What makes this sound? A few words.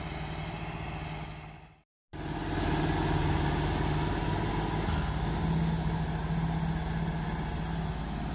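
tractor engine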